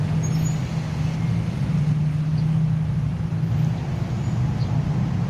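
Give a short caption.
Steady low rumbling noise.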